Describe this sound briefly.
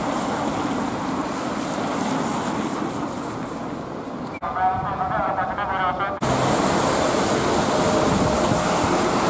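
Town street sound with road traffic passing on wet roads, in several short stretches that change abruptly.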